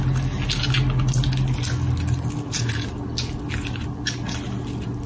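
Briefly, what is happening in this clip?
Citrus fruit squeezed by hand: faint wet squishes and small irregular clicks from the rind and pulp as the juice drips out, over a low steady hum.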